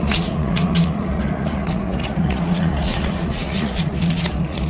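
Singapore polymer $10 banknotes being handled and counted, with the crinkle of a clear plastic binder pocket: a string of quick, sharp rustles and clicks. A steady low hum runs underneath.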